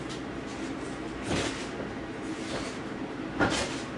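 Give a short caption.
Kitchen knife knocking and scraping on a cutting board while an onion is prepared.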